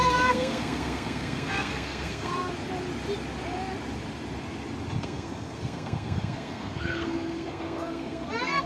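Airport rail link train running away along the track, its running noise fading steadily as it recedes.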